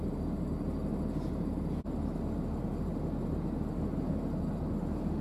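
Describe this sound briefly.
Steady low rumble of a passing coastal container ship's diesel engine heard across calm water.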